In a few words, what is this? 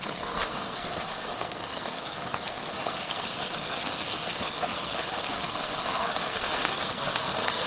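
rain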